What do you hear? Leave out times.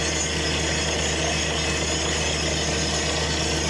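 Truck-mounted water-well drilling rig running steadily, a constant engine drone under the hiss and splash of water being blown up out of the borehole around the drill pipe.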